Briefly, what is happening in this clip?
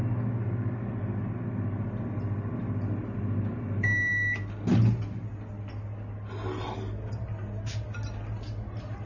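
Samsung microwave oven running with a steady low hum.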